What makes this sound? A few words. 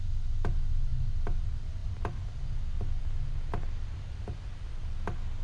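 ticking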